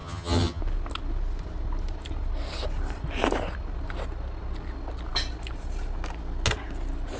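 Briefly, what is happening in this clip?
Close-miked eating by hand: wet chewing and lip smacks, with sticky squelches of fingers mixing rice and chicken gravy, as irregular clicks and a few louder smacks over a steady low hum.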